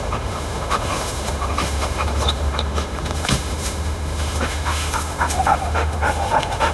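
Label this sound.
dog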